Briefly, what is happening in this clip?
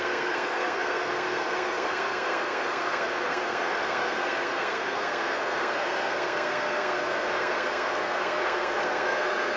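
Engine of a KMB ASUD-class double-decker bus running at a steady pitch, with a constant whine over a broad mechanical hum.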